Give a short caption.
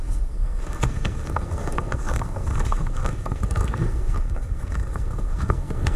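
Hand screwdriver starting a screw into a Corvette sun visor's mounting: irregular small clicks and scraping as the screw is turned in, over a steady low rumble.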